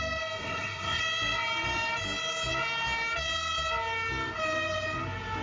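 German fire engine's two-tone siren sounding continuously, its pitch switching back and forth between two notes.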